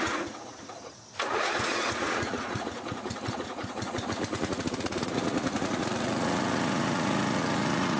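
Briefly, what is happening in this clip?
Briggs & Stratton 11 HP lawn-tractor engine being started.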